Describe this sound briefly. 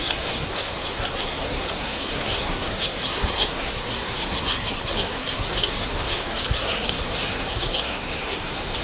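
Steady rush of a river running high and fast in flood, with many short high-pitched chirps scattered irregularly over it.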